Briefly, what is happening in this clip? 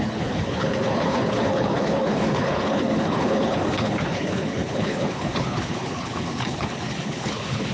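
A miniature steam railway train running past on the track.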